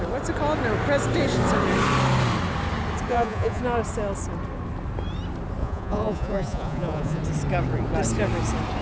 East Village, Calgary, AB, Canada - towards East Village Experience Discovery Centre
“This is my Village” explores narratives associated with sites and processes of uneven spatial development in the East Village and environs. The recorded conversations consider the historical and future potential of the site, in relation to the larger development of the East Village in the city.
April 2012